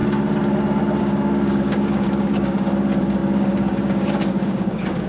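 Goggomobil's small two-stroke twin-cylinder engine running steadily at low speed as the car drives along, heard from inside the cabin.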